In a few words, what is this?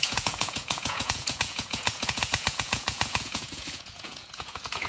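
paintball gun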